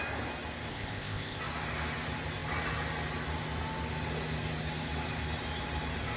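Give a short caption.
Steady machinery hum and rumble in a large factory workshop, with a low droning tone.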